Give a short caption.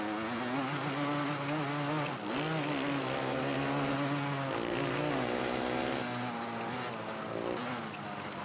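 Four-wheeler (ATV) engine running hard, its revs rising and falling again and again as the throttle is worked.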